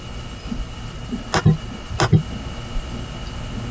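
Two sharp clicks about two-thirds of a second apart, each a quick double stroke: a computer mouse button being pressed and released. Underneath is faint room tone with a steady high whine.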